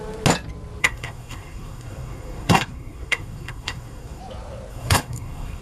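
Three hard hammer blows on a screwdriver set against a cast-alloy VCR head drum clamped in a steel vise, about two seconds apart, with a few light taps between them. The blows are chiselling off a section of the drum, which is tough and takes several strikes to break.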